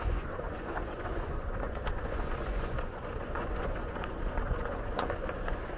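Wind rumbling on the microphone of a camera riding along on a RadRover 5 electric fat-tire bike, over the steady hiss of tyres rolling on a dirt trail, with scattered small clicks and rattles.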